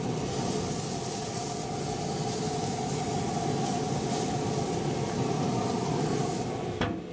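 A thick ribeye sizzling on the hot grate of an open Weber SmokeFire pellet grill, over the grill's steady mechanical hum. Near the end the hiss stops and a single clunk follows as the lid shuts.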